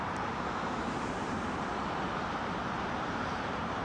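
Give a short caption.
Twin turbofan engines of a Boeing 777 at takeoff thrust during the takeoff roll and climb-out.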